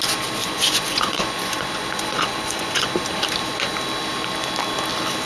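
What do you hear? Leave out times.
Sable Shetland Sheepdog puppy chewing and gnawing a large rawhide bone: irregular crunching and clicking bites, with a few louder spells of crunching.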